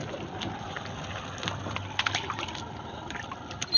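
Shallow muddy water sloshing and trickling, with scattered small clicks. A high, thin, steady tone sets in near the end.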